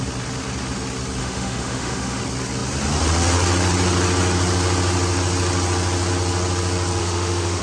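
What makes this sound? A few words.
airboat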